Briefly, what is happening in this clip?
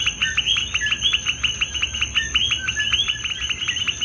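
Chorus of coquí frogs calling over and over, many short rising two-note calls overlapping densely, with a steady high whine underneath.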